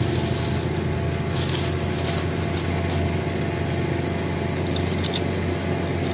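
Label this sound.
motor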